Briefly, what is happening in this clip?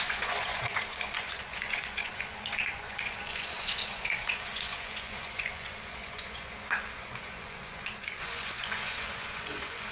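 Stuffed ripe plantains coated in maida batter shallow-frying in coconut oil in a nonstick pan: a steady sizzle with scattered pops and crackles. A wooden spatula and fork knock and scrape against the pan as the pieces are turned.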